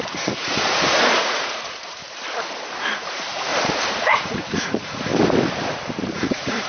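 Small waves washing up on a sandy beach, with a small Pekingese dog giving one short, sharp bark about four seconds in.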